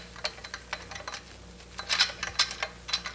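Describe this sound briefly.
Small metallic clicks and clinks of a hex-head bolt and wing nut being fitted and turned by hand at a bracket joint of an aluminium Laser dolly frame. They come in short clusters of rapid ticking.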